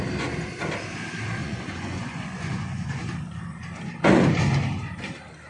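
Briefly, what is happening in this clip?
Crawler excavator's diesel engine running with its hydraulics working as the machine is moved on a lowbed trailer.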